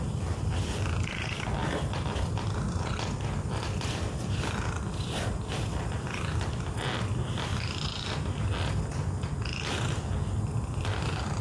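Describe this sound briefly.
Domestic cat purring steadily in a low continuous rumble, with short scattered licking and rustling sounds as it grooms its paw.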